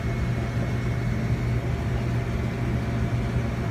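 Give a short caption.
Steady low hum of running reef-aquarium pumps and equipment.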